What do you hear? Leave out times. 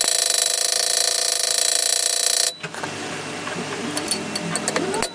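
A rapidly hammering punch tool buzzes against a copper strip laid on a steel anvil, texturing the copper.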